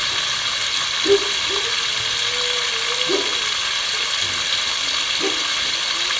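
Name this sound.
leak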